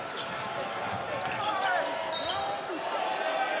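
A basketball being dribbled on a hardwood court, with the steady murmur of an arena crowd throughout.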